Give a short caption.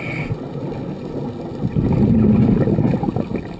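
Scuba diver breathing through a regulator: a short hiss on each inhale.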